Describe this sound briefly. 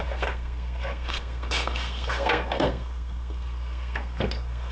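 Handguns being set one at a time into the slots of a foam-based pistol rack: scattered short clicks, knocks and rubbing as the pistols are handled and pushed in between the dividers, over a steady low hum.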